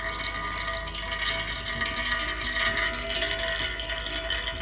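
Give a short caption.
Old transfer case oil trickling steadily in a thin stream from the open drain plug of a 2008 BMW 535xi's transfer case during an oil change.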